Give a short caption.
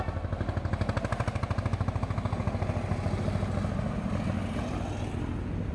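Lanz Bulldog tractors' single-cylinder two-stroke hot-bulb engines running as they drive past, a fast, even beat.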